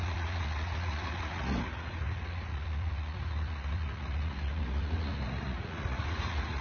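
Heavy timber truck's diesel engine running steadily close by, a low, even hum.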